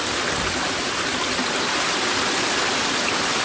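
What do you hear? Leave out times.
Waterfall.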